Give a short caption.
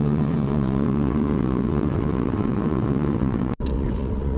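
Car sounds in three abrupt cuts: a car driving on a road.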